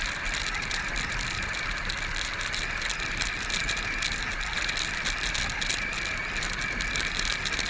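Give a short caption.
Seben 4WD 1:10 RC monster truck's motor and drivetrain heard from on board: a steady high whine with gears rattling and many small knocks as it bounces over the ground.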